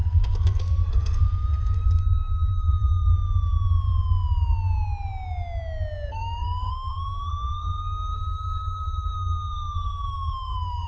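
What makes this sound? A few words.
siren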